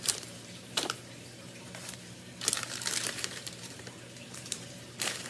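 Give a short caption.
Plastic candy packaging crinkling as it is handled, in several short bursts with pauses between.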